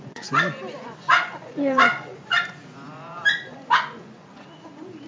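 Tibetan Spaniel barking, about six short, sharp, high barks in quick succession, starting under half a second in and stopping about three and a half seconds in.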